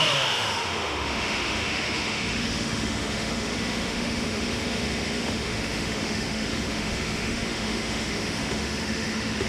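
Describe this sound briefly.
Two-stroke chainsaw revved in bursts.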